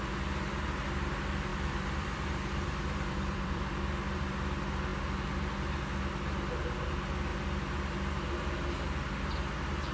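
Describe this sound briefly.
Plasser & Theurer Duomatic 09-32 CSM track tamping machine running: a steady engine drone with a rapid low pulsing underneath.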